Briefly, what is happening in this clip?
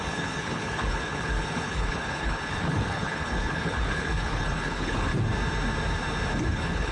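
Handheld electric heat gun running steadily, a constant rush of blown air with a steady motor whine, as it shrinks the heat-shrink sleeve on a crimped wire connector. Three short low thumps sound over it.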